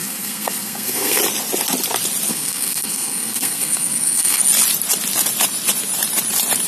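A dozen or so light, sharp clicks and taps, scattered and bunched toward the end, from fishing tackle being handled at close range while a freshly caught tilapia is dealt with. A faint, steady high-pitched tone runs beneath part of it.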